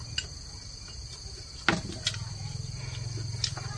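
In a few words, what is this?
chopsticks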